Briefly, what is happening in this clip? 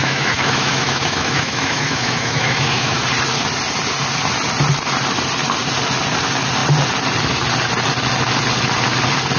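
Stuffed squid sizzling in oil in a nonstick frying pan, a steady hiss throughout.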